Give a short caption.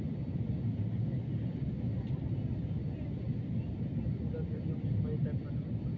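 Airliner cabin noise in flight: a steady low roar of the jet engines and rushing air, heard from a window seat over the wing.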